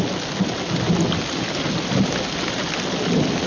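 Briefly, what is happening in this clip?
Steady rain falling during a thunderstorm.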